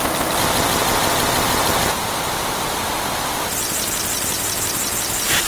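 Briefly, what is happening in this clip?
A loud, dense din of many video soundtracks playing over one another at once, with no single source standing out.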